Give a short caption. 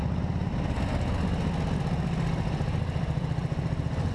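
Classic motorcycle engine heard from the rider's own bike, running steadily under way.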